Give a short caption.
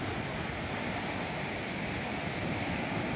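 Ocean surf.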